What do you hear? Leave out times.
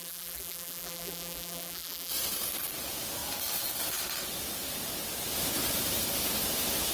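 Robotic arc welder welding rebar cages.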